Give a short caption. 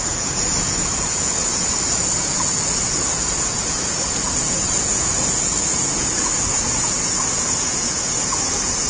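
Steady high-pitched drone of an insect chorus.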